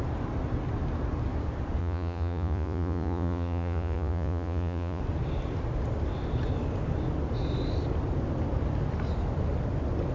Franziska-Retzinger-Promenade, Wiesbaden, Deutschland - Plätschern des Rheins am Ufer
Plätschern des Rheins am Ufer in der nähe der Mainmündung. Fluglärm. Vogelstimmen.
11 May 2019, 14:22